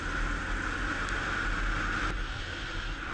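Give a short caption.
Motorbike on the move: steady engine drone mixed with wind rush and low wind buffeting on the microphone.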